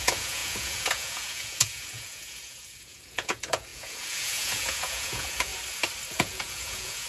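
Dishwasher salt pouring from a plastic pouch into the dishwasher's salt reservoir: a steady grainy hiss that dies down around three seconds in and picks up again, with a few sharp clicks along the way.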